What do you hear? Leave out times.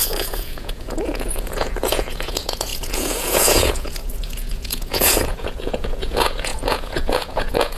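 Biting and chewing of sauce-glazed chicken wings: wet mouth sounds in a dense, uneven run of quick clicks, with meat being pulled from the bone.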